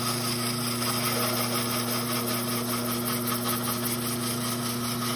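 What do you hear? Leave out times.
A wood lathe running with a steady motor hum while an abrasive strip is held against the spinning segmented pen blank, a continuous rushing rub of sanding.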